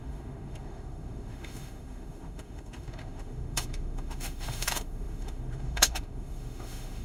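Scattered sharp clicks and handling noises from a ThinkPad laptop's CD drive as the disc is taken out, the loudest click about five and a half seconds in. A low steady rumble runs under it.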